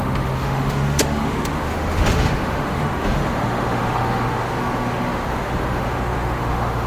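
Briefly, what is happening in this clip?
Car driving in city traffic, heard from inside: a steady low engine hum and road noise, with a few faint clicks.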